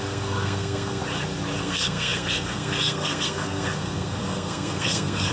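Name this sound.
cloth wiping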